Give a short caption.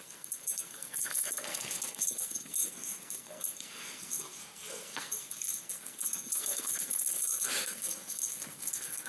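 Vizsla dog breathing hard in irregular bursts as it runs and plays with a stick, with two short quiet pauses.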